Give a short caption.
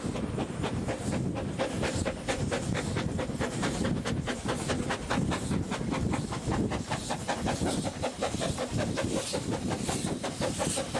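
Ffestiniog Railway narrow-gauge steam train passing close.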